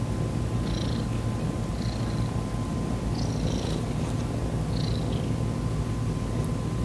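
Domestic cat purring faintly, a steady low rumble, with a few brief faint high chirps over it.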